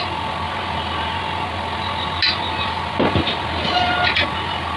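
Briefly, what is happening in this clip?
Metal engine parts of a Honda GX390 clicking and clattering as they are handled and the piston is worked out of the cylinder.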